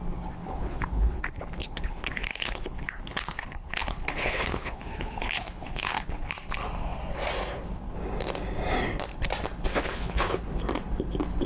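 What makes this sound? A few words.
eating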